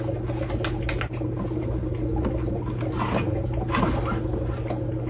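Handling noise from the plastic parts of a new canister filter: two sharp clicks about a second in, then softer scratching and rustling, over a steady low hum.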